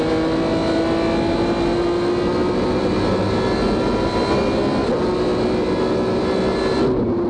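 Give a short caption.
BMW S54 straight-six of an E36 race car, heard from the cockpit, running at full throttle with revs climbing and quick sequential-gearbox upshifts.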